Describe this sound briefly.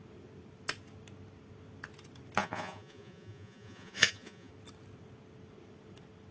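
Plastic-model nippers snipping parts off a Mini 4WD kit's plastic runner.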